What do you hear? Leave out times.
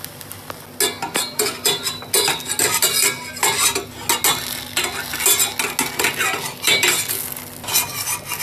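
Pancake sizzling in a stainless steel pot, with a slotted spatula scraping and tapping against the pot as the pancake is loosened, flipped and pressed.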